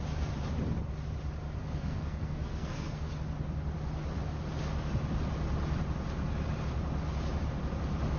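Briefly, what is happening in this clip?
Boat engine running steadily with a low hum, under wind buffeting the microphone and water rushing past.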